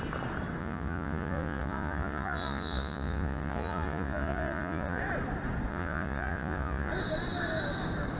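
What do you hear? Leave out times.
Wind buffeting the microphone with a low rumble that swells in gusts, under faint distant voices of players calling across the field.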